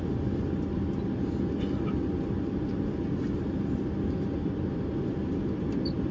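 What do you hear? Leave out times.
Steady low rumble of cabin noise inside a Boeing 767-300ER airliner on the ground, with a faint steady whine over it.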